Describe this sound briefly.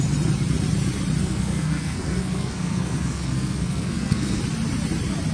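A vehicle engine running steadily: a low, even drone with a noisy hiss over it.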